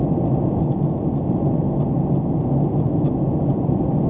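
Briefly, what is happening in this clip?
Jet airliner's engines and airflow heard from inside the passenger cabin during the climb after takeoff: a loud, steady, low rumble that holds even throughout.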